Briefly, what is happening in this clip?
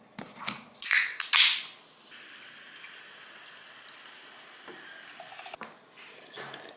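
Aluminium soda can handled and cracked open with a run of sharp clicks and snaps.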